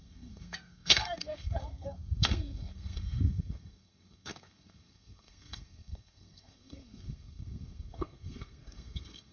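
A long-handled shovel striking and scraping into stony earth in a few sharp hits, the loudest about a second in and another a little over a second later, then fainter strikes later on.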